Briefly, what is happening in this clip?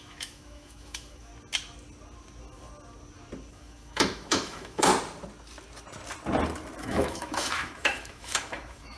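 Hand ratchet on a long extension working the front lower frame member bolts: a few isolated clicks.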